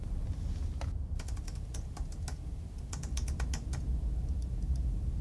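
Keys clicking on a computer keyboard in a quick, irregular run of typing, over a steady low hum.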